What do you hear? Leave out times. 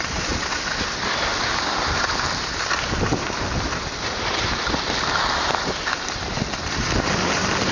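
Wind rushing over the camera's microphone while moving fast downhill, mixed with the hiss and scrape of sliding over snow.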